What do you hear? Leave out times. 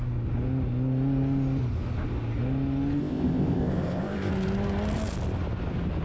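Mazda RX-8 with a turbocharged 2.3-litre Duratec four-cylinder, heard from inside the car during an autocross run. The engine note climbs and drops again and again as the car accelerates and slows between cones.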